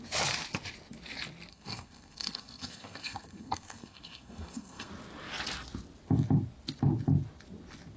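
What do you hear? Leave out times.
Brush bristles scratching and dabbing over gold leaf foil on a metallic shoe, the thin foil crinkling and flaking away.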